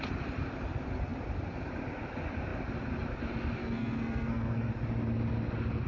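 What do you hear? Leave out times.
Distant engine noise.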